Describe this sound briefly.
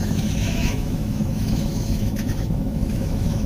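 A wooden spoon stirring thin milk gravy in a cast iron skillet, scraping and rubbing across the pan's bottom in repeated irregular strokes.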